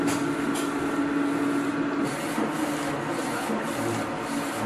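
LED UV flatbed printer running as it prints on a wooden board: a steady mechanical hum, then from about halfway a rapid rhythmic hiss of about three pulses a second as the print carriage shuttles back and forth.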